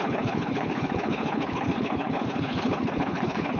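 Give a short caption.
Small outrigger fishing boat's engine running steadily under way, with a fast, even pulse.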